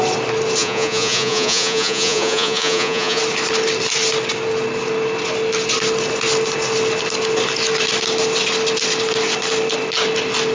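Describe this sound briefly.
Origami paper rustling and crackling under the fingers as its triangular pockets are opened and pressed flat, in irregular crisp crinkles. A faint steady hum runs underneath.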